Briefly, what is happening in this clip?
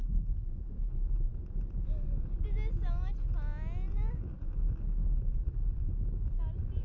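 Wind buffeting the microphone of a camera riding on a parasail in flight: a steady low rumble.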